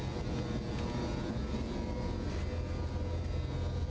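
Steady low rumble of factory machinery, with faint steady humming tones over it.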